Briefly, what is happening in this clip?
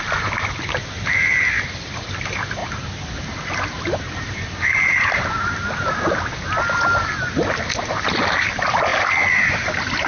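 Water splashing and sloshing as the bamboo-framed hand net is worked and waded through shallow, weedy lake water, in irregular strokes. Birds call repeatedly throughout in short, high calls.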